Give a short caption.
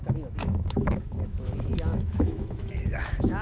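Mountain bike rolling over a dirt forest trail, filmed from the rider's camera: heavy wind buffeting and tyre rumble, with frequent rattles and knocks from the bike over the rough ground. Brief voice fragments come through now and then.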